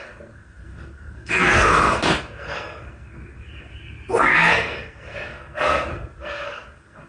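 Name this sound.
breathing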